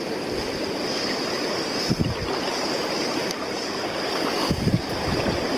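Steady rushing of a shallow, rocky trout river's riffle flowing past. A few low thumps on the microphone about two and four and a half seconds in.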